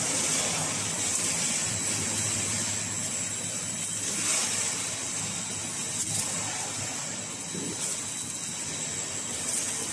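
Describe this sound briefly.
Horizontal flow-wrap packaging machine running steadily, wrapping spoons in plastic film: a constant mechanical hum with a thin high steady tone and hiss.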